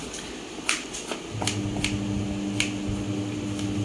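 Kitchen knife cutting through a bottle gourd onto a plastic chopping board: about five sharp, irregularly spaced clicks as the blade meets the board. A steady low hum starts about one and a half seconds in.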